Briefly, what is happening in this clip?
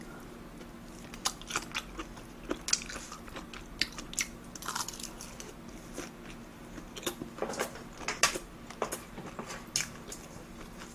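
A person chewing and eating tuna kimchi fried rice and instant ramyeon close to the microphone. There are irregular wet mouth clicks and smacks, with no words.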